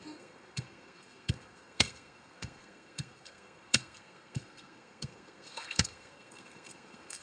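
Knife chopping food on a cutting board: single sharp strokes at an even pace, about one every two-thirds of a second, with a brief patter of lighter taps around six seconds in.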